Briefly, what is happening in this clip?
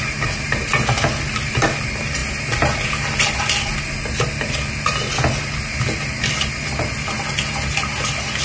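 Wooden spatula stirring soy sauce and sugar in a pot over medium heat, scraping and knocking against the pot while the sugar dissolves, over a faint sizzle from the hot sauce.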